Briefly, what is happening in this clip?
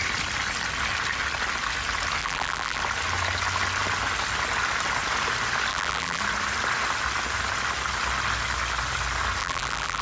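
Red snapper pieces sizzling in hot cooking oil in a pan.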